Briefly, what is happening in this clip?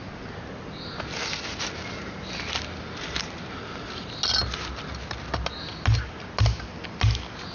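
A billhook chopping into a branch lying on the ground, sharp woody strikes.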